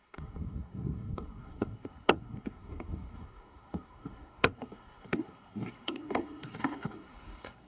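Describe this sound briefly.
Hands working on a car's plastic interior trim.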